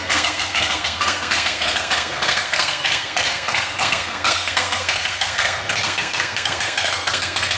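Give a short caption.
2003 Harley-Davidson Dyna Low Rider's Twin Cam 88 V-twin running at idle through aftermarket exhaust pipes: a loud, steady, rapid run of exhaust pulses.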